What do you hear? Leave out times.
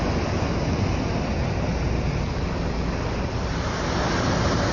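Cars driving through deep floodwater on a road, their tyres throwing up heavy spray.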